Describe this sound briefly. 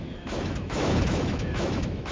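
Dense, rapid gunfire from many handguns and rifles firing at once, a continuous fusillade that drops off briefly a few times.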